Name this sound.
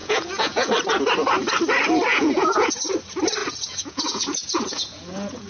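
monkey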